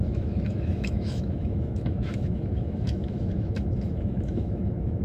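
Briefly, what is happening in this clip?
Steady low rumble of a running vehicle heard from inside its cabin, with chewing and scattered light clicks of plastic forks against plastic bowls.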